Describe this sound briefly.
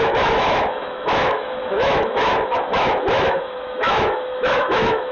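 A pit bull–boxer mix and a boxer barking and yelping at an upright vacuum cleaner, loud, fast and almost without a break. It is aggressive, agitated barking at the machine, which is not running.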